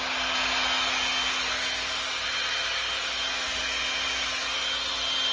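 Handheld heat gun running steadily, its fan blowing with a thin high whine and a low hum, used to spread freshly poured resin.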